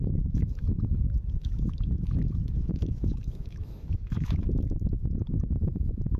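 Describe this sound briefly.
Wind buffeting the microphone as a loud low rumble, with a hand sloshing and squelching through shallow water and soft tidal mud while digging for shellfish, in many small splashy crackles.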